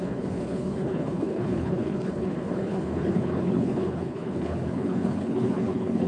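A Jeep's engine running under load as it pulls on a tow strap tied to a small tree, heard from inside the cab; the steady engine hum grows stronger over the last couple of seconds.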